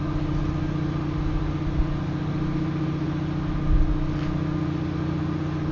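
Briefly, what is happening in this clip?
An engine running steadily at idle, a low, even hum.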